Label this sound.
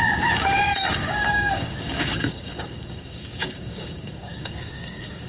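rooster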